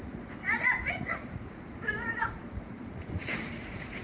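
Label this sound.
child shouting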